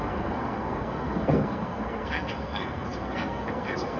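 Steady outdoor rushing noise with a single thump about one and a half seconds in, then a run of short, high bird chirps from about two seconds in.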